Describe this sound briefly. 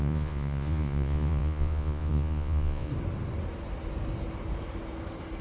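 Boeing 747-8F freighter taxiing at low thrust: its four GEnx engines give a steady jet hiss and rumble.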